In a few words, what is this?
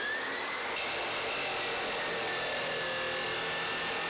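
chop saw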